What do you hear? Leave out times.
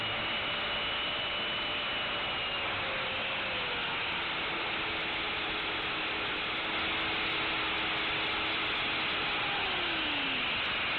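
Onboard sound of an Align T-REX 450 Pro electric RC helicopter in flight: loud rushing rotor wash over a steady motor and gear whine.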